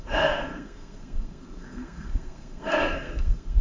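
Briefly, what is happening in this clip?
A hiker breathing hard and out of breath while resting after a climb.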